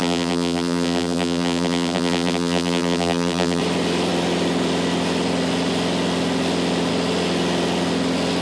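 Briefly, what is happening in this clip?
Mooney M20J's four-cylinder Lycoming engine and propeller running steadily in flight, heard from inside the cabin.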